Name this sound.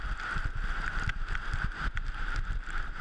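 skiing wind noise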